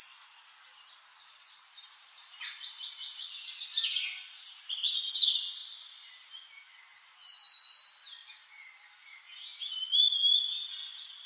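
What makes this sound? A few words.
bird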